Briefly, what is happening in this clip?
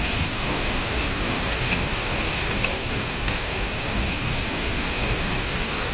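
Loud, steady hiss of noise on an outdoor nest-camera microphone, even in level throughout.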